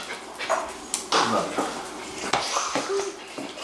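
Household sounds in a small room: brief indistinct voices, a small dog, and a few scattered knocks and clicks, one sharp click just after a second in.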